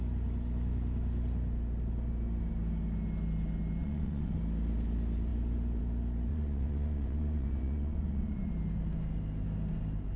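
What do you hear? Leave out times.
Diesel engine of a triaxle dump truck hauling a pup trailer loaded with dirt, running steadily as it drives along a dirt road.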